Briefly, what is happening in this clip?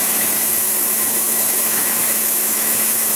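Pressure washer running: the steady hiss of the water jet over a constant motor hum, with no change in pace.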